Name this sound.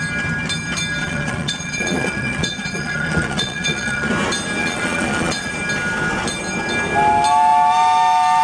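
locomotive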